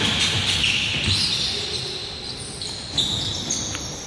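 Basketball game on a hardwood gym floor: sneakers squeaking in short, high chirps and a ball bouncing, in the echo of a large gym. It is loudest at the start and fades toward the end.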